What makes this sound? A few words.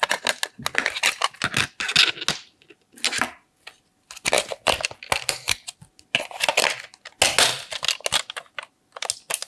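plastic toy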